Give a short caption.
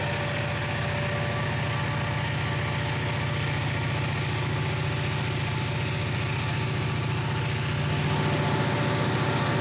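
Diesel-electric freight locomotive's engine running steadily under load, with the rumble of a loaded ore train on the rails.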